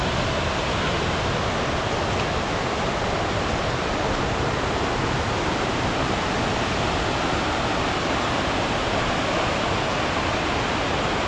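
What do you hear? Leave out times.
A swollen, muddy mountain river in flood rushing steadily over rocks.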